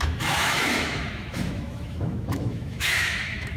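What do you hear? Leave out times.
Handling noise from hands plugging wire connectors into a robot vacuum's main circuit board: irregular rustling swishes and soft plastic knocks.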